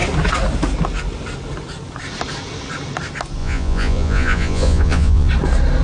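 Pen scratching on paper in short, irregular strokes, faint, with a low thump at the very start.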